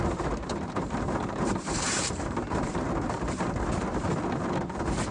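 Steady rain noise on the car roof heard from inside the cabin, with a brief crinkle of plastic about one and a half seconds in as a poncho packet is handled.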